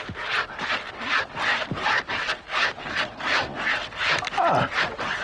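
Rhythmic hand sawing through wood, about three rasping strokes a second. A short falling tone cuts in about five seconds in.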